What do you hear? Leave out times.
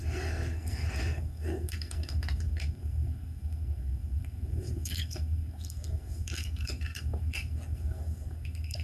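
Plastic LEGO bricks clicking and clattering as hands pick up and handle pieces: scattered light clicks.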